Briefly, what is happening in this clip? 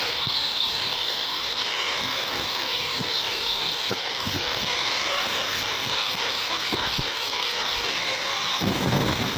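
A power tool running steadily, with many small clicks and rattles through it.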